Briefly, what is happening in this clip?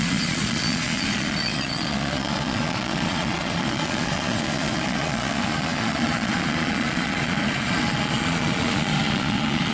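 Fendt 720 Vario tractor's six-cylinder diesel running steadily under working load while it pulls a Väderstad Tempo V8 precision planter. The machinery noise is constant, with faint steady high tones over it.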